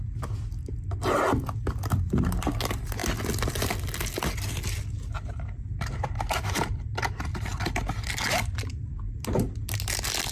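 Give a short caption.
Cellophane and card-box packaging being torn and crinkled by hand as a trading-card hobby box is opened, among scattered clicks and taps of handling.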